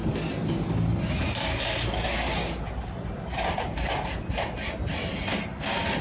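Workshop tool work: a run of short scraping strokes, about two to three a second, starting after a second or so and becoming more separate toward the end, over a low steady rumble.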